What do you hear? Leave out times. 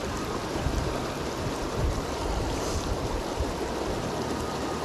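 Mountain stream running: a steady rush of flowing water, with a low rumble underneath.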